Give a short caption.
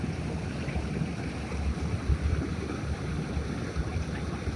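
Small stream rushing and splashing over a low step and stony riffles, a steady water noise. Wind buffets the microphone in irregular low thumps.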